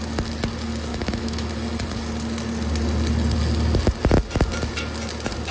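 Stick (shielded metal arc) welding on steel plate: the electrode's arc crackles and sizzles steadily, with a few sharper pops a little under four seconds in and a steady low hum underneath.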